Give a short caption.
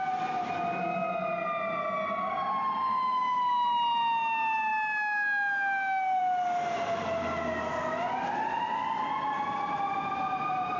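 Sirens of two fire trucks wailing together, each cycle a quick rise and a long slow fall, the two cycles out of step.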